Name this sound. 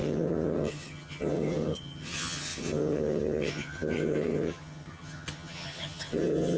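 bobcat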